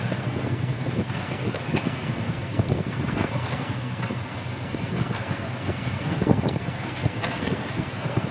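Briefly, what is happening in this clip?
An engine running steadily with a low, even hum, with scattered light clicks and knocks of hands working on metal radiator fittings.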